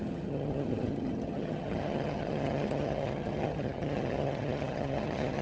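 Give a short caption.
Honda FourTrax ATV engine running under way.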